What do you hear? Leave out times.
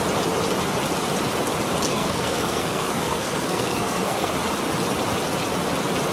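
Steady rain falling, an even hiss with a few louder single drop impacts.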